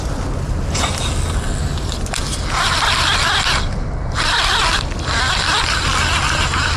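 Fishing reel being cranked in short spells, winding in line that has snagged something in the pond, with a couple of sharp clicks, over a steady low rumble.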